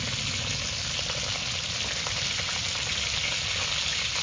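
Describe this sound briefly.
Fried tulingan (bullet tuna) pieces and sauce sizzling in a hot wok.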